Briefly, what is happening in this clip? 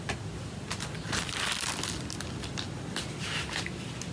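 A picture book's page being turned.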